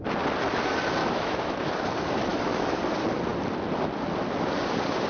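Wind buffeting the camera's microphone: a loud, steady rushing rumble.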